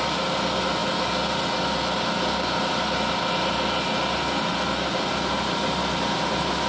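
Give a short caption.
Vertical lathe running, its cutting tool turning a groove into a rotating large steel ring: a steady mechanical hum with several held tones over a low, evenly repeating pulse.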